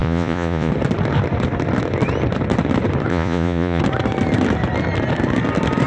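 Fireworks display: many aerial shells bursting together in a dense, continuous rattle of bangs and crackles.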